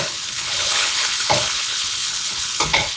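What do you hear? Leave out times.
Chili paste and a splash of water sizzling in a hot non-stick wok.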